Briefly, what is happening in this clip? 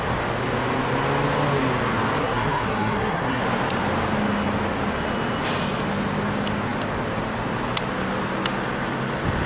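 A steady, low engine drone whose pitch drifts slowly.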